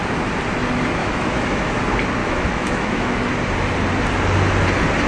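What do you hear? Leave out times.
City street ambience with steady traffic noise.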